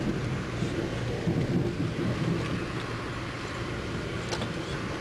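Steady low rumble of a moving Amtrak passenger train heard from inside the coach, with a sharp click just before the end.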